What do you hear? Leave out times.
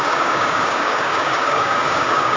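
Heavy rain falling, a steady hiss that does not let up.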